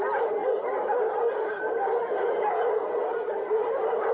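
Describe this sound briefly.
A large pack of boar-hunting hounds baying together in one continuous, dense chorus. They are excited and giving tongue while held back from their daily feed.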